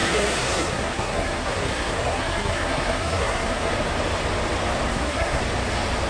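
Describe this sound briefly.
Scania R tractor unit's diesel engine idling steadily, with a broad steady hiss over the low hum.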